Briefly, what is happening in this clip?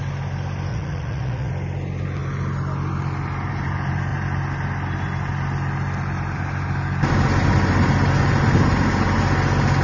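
Tractor engine running steadily, driving a PTO-mounted dewatering pump.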